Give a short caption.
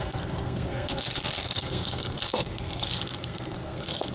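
Bar-soap packages, paper boxes and a plastic-wrapped bar, being handled.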